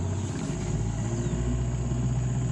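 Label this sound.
boat motor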